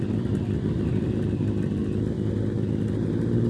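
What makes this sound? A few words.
motorcycle engine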